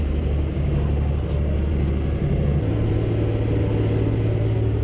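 Motorboat engine running with a loud, steady low drone; about three seconds in, the drone shifts to a slightly higher pitch.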